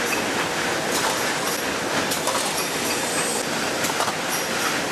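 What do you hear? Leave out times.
Ice cream production-line machinery running: the filling and moulding machines make a steady mechanical clatter dotted with many quick metallic clicks.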